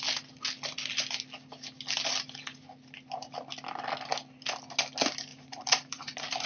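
Wrapping paper being torn and crumpled by hand as a small wrapped gift is unwrapped: irregular, sharp crinkles and tears that come in quick bunches. A faint steady low hum lies underneath.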